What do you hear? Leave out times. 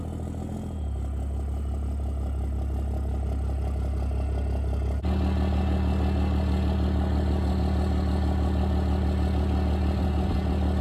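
Dodge Ram pickup's 12-valve Cummins diesel engine running.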